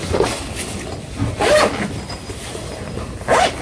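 Pencil scratching across sketchbook paper in a few short strokes, a zip-like rasp each time.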